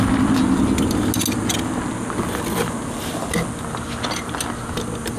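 Pliers and freshly cast copper pieces clicking and tapping as they are dug out of oil-bonded casting sand: a few light metallic clicks, the sharpest two close together about one and a half seconds in and another about three and a half seconds in.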